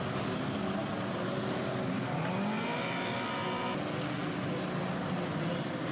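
Engines of several old banger-racing cars running and revving hard as the pack jostles on a dirt track, with one engine's rev rising about two seconds in.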